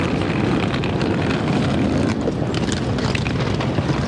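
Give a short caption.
Busy city street ambience: steady traffic noise mixed with the murmur of passers-by.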